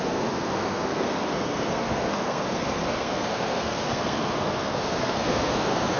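Ocean surf breaking on a sand beach: a constant, even rushing wash of waves.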